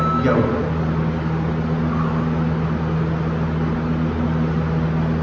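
Steady low machine hum with a faint hiss under it, the running background of the room.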